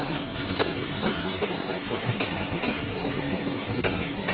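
Passenger train coach running at speed, heard from on board: a steady rumble and rush with wheels clacking irregularly over rail joints, a few clacks a second.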